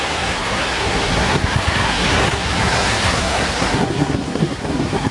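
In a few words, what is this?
ocean surf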